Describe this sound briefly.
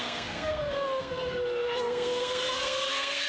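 Pagani Huayra R's V12 engine with unrestricted exhaust, screaming at high revs as the car accelerates up the hill climb.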